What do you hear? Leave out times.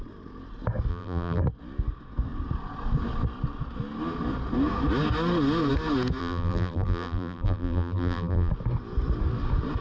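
Off-road motorcycle engine running hard and revving up and down as the bike is ridden, with a heavy rumble.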